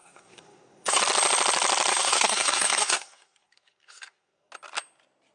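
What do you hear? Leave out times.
Army Armament G36 gas-blowback airsoft rifle firing on full auto.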